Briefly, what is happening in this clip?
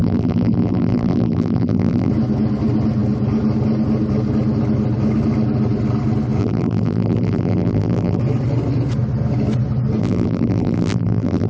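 Built 2003 Ford Mustang SVT Cobra's V8 idling steadily, loud and even throughout.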